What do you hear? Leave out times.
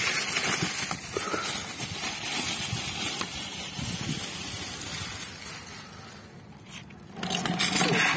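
Clear plastic bag crinkling and rustling as it is lifted off a bucket.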